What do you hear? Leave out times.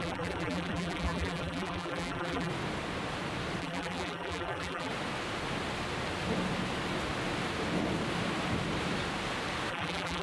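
Heavy downpour from a rainstorm: a loud, steady, even hiss of rain.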